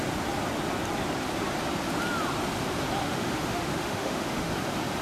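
Steady rushing wash of ocean surf on a beach.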